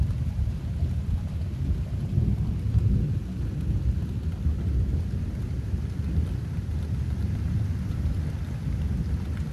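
Thunder rolling in a low, continuous rumble that swells and fades, from a storm that is slowly moving away.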